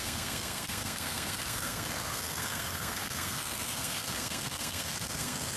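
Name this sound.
frying food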